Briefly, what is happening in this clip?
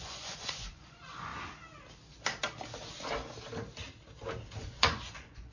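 A plastic embroidery hoop being handled and fitted onto the embroidery machine's carriage: several sharp clicks and knocks.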